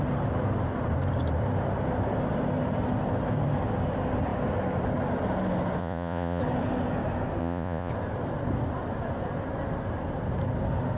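Street traffic: cars passing and engines running, a steady road noise.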